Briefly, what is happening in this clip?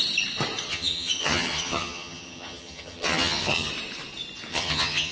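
Badminton rally.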